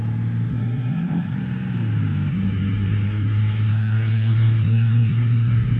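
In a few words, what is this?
diesel truck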